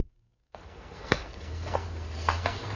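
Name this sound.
plastic bag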